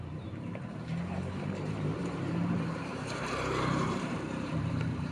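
Motor vehicle engine running with a low, steady hum, swelling into a louder rush of traffic noise about two and a half to three and a half seconds in as a vehicle passes close.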